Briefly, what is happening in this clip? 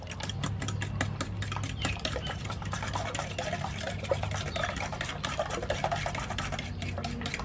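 Eggs being beaten with a fork in a stainless steel pot.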